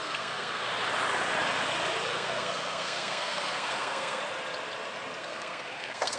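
A road vehicle passing on the street, its engine and traffic noise swelling and then fading away, with a couple of small sharp clicks near the end.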